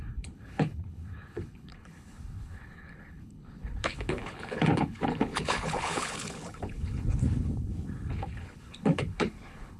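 A Spanish mackerel thrashing and splashing at the surface alongside a fishing kayak, loudest about five and a half seconds in, over a low rumble of water against the hull. A few sharp knocks sound: one at the start, one about half a second in, and one near the end.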